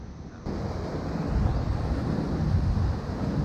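Steady rush of whitewater from the river, with low rumble on the action-camera microphone; the sound jumps louder about half a second in.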